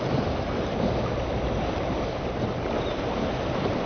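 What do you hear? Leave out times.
Choppy waves washing and breaking, with wind on the microphone and the drone of boat outboard motors running through the chop.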